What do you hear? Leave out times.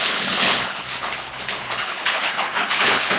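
Thick clear plastic wrapping crinkling and rustling loudly as it is pulled and lifted off a rolled, vacuum-packed mattress.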